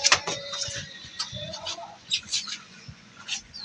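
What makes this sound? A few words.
bird cage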